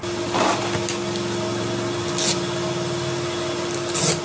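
Fabric and zipper rasping as the travel cover of a folded rooftop tent is unzipped and pulled at, in several short scratchy strokes. A steady low hum comes in a moment in and runs underneath.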